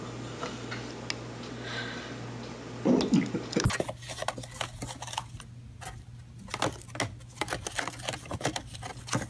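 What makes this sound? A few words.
hamster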